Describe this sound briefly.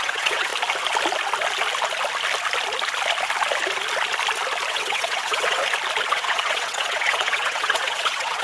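Stream flowing over a shallow, rippled bed: a steady rush and trickle of running water.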